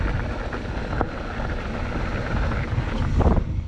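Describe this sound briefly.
Wind buffeting an action camera's microphone, mixed with the rumble of mountain bike tyres rolling over a dirt and gravel trail at speed. The noise is steady and loud, dropping out briefly several times.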